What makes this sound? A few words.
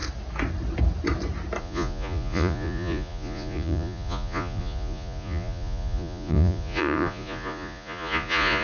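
basin waste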